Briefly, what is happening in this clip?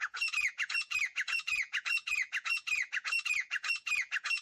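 Female grey francolin calling.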